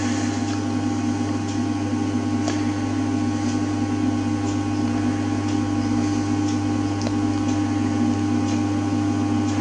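Steady mains-frequency hum from the transformers on the bench, the ferroresonant transformer fed from a Variac, with a few faint ticks over it.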